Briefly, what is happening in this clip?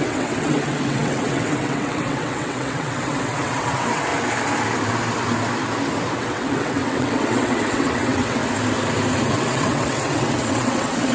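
O-gauge model trains running steadily on the layout's track: a continuous rolling noise of wheels on rail and electric motors.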